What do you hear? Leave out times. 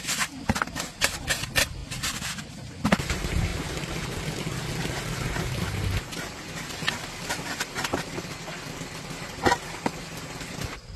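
Metal shovel scraping and knocking as it scoops leftover cement-and-sand mortar off a packed-earth floor.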